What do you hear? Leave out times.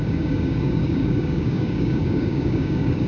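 Steady cabin noise of a Boeing 737 in flight on approach: a low engine and airflow rumble with a few faint steady hums on top.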